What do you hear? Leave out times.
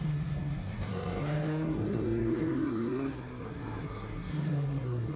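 Pit bike engine revving hard around a lap, its pitch climbing again and again through the gears and falling back when the throttle closes for the corners.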